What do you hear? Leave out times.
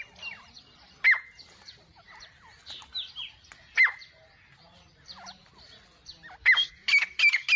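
Female grey francolin calling: a few scattered short calls.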